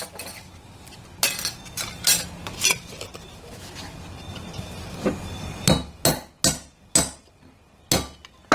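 Hammer striking a steel hand punch held on a plastic plant label over a wooden workbench, punching a hole for the wire stake. A few lighter taps come first, then a run of about six sharp blows from about five and a half seconds in.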